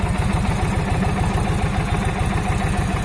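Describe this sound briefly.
An Indian Roadmaster's air-cooled Thunder Stroke 111 V-twin idling steadily, heard close to its exhaust tips.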